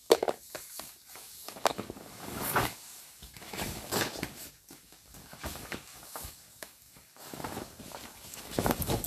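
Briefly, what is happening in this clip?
Shiny plastic sheeting and vinyl crinkling and rustling in irregular bursts as someone moves against it.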